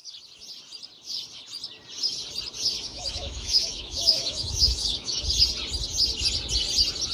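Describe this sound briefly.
Many small birds chirping and twittering in a steady chorus.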